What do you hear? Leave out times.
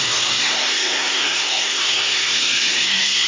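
Ryobi angle grinder with a cut-off disc cutting through sheet steel, a steady motor whine under a bright grinding hiss.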